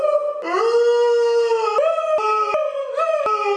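A man's high, drawn-out wailing howl in several long held notes that slide in pitch, a mock death cry from someone playing a stabbed character.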